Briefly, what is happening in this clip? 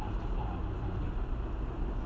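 Steady low rumble of a car driving on a wet road, heard from inside the cabin: engine and tyre noise with a hiss from the wet tarmac.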